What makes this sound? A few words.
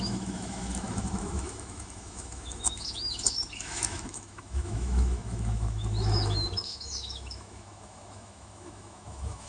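bird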